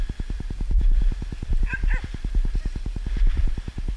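Low rumbling and buffeting on the microphone, with a brief two-part whine from a dog about two seconds in.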